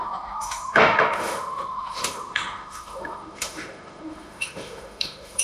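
Table utensils (a spoon and chopsticks) clinking against ceramic bowls and dishes. One sharp clink about a second in rings on briefly, then a string of lighter taps and clicks follows.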